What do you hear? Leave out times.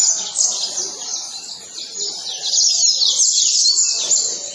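A chorus of caged canaries and finches, among them black-throats, yellow-eyes and green singers, singing and chirping all at once.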